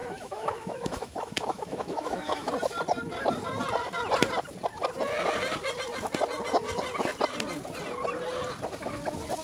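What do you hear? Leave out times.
A flock of chickens clucking continuously as they crowd around the feed, many short calls overlapping.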